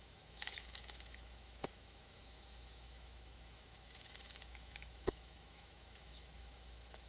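Small bird bathing in a bird bath: two short bouts of soft splashing about half a second in and again near the middle, with two sharp, loud clicks.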